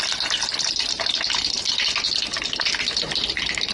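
Cashews deep-frying in hot oil in a saucepan, just dropped in: a steady sizzle full of quick crackling pops.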